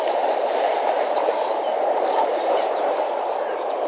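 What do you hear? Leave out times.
A steady rushing background noise from the waterhole livestream.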